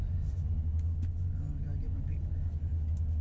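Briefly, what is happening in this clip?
A truck's diesel engine idling steadily, heard from inside the cab as a constant low rumble, with a few brief fragments of low speech over it.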